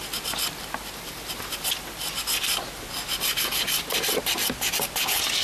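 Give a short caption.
Hand nail file rasping over a gel-coated fingernail.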